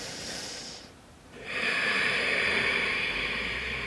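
A person breathing deeply during a held yoga pose: one breath that fades out about a second in, then a longer, louder breath lasting nearly three seconds.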